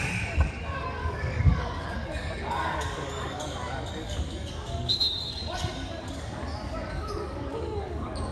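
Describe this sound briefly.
Basketballs bouncing on a hardwood gym floor amid voices echoing through the hall.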